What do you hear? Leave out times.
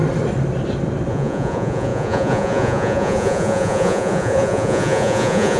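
Keihan Ishiyama Sakamoto Line tram running along the track, heard from inside behind the driver's cab: a steady rumble of wheels and motors.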